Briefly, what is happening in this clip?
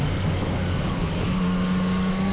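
Yamaha MT-09 SP's inline-three engine being ridden hard, its revs climbing and dropping several times.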